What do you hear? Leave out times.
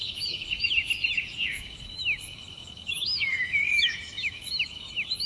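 Nature ambience of many small birds chirping in quick, falling calls over a steady high insect trill.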